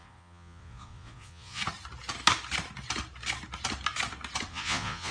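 A leek being sliced on a Starfrit Pro mandoline: from about one and a half seconds in, a quick, uneven run of crisp clicking cuts as it is pushed back and forth across the blade, over a low steady hum.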